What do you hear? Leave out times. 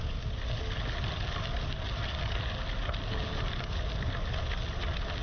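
35 mm gravel tyres of a bicycle rolling and crunching over a sandy gravel track, under steady wind rush on the microphone, with a deep rumble and scattered small ticks of stones.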